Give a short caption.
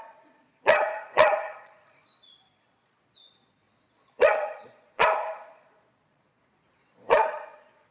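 Lagotto Romagnolo dog barking at a cat: six loud single barks, some in quick pairs.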